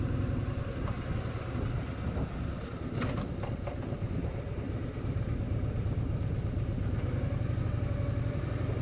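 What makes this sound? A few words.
motorcycle engine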